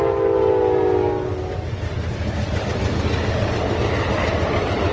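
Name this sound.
train horn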